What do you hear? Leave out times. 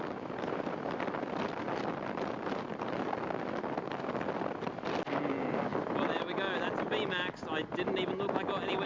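A Honda Super Cub 110's small single-cylinder four-stroke engine held at full throttle, pulling the bike up toward its top speed of about 85 km/h, under heavy wind rushing over the microphone. Above 80 km/h the wind resistance is a bit much for it, and it struggles to go any faster.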